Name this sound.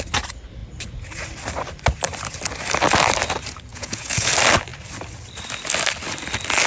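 coconut husk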